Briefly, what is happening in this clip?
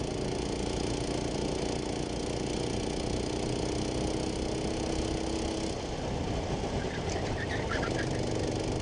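Go-kart engine running hard at racing speed. Its pitch climbs slowly along each straight and drops back as the throttle is lifted for the corners, several times.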